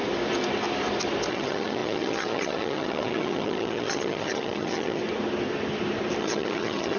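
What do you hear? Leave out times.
Scattered light clicks and rubbing of hands working a rubber carburetor boot onto a Yamaha Warrior 350's carburetor, over a steady background hiss with a faint hum.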